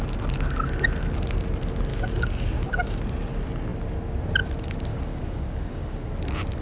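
Rainbow lorikeets at close range making short, scattered chirps and squeaks, mixed with small clicks, over a steady low rumble.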